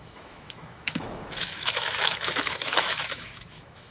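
A faint click, then about two and a half seconds of paper rustling and crinkling as stiff art-journal pages are handled and one is lifted from the stack.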